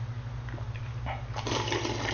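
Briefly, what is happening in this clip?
Slurping ramen noodles and broth from a bowl.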